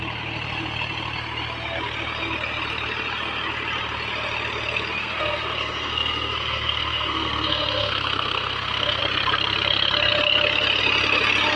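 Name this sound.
tractor engine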